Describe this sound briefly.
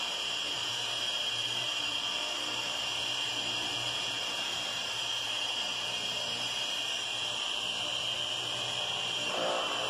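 Rail-weld grinder running with its motor and abrasive wheel spinning, a steady high whine.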